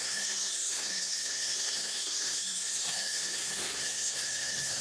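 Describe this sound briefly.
Battery-powered string trimmer running steadily, a high-pitched motor whine over the hiss of the spinning line cutting through long grass.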